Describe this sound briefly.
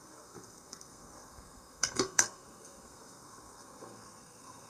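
Bees buzzing around the pots of fresh honey, now and then flying past with a falling pitch.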